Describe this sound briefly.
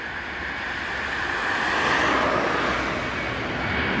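Airbus A330 jet engines at high power as the airliner takes off.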